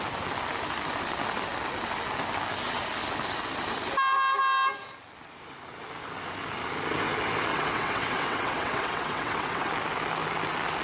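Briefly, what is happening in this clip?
Heavy rain hissing steadily while a CRRC-built Class S14A diesel multiple unit approaches slowly.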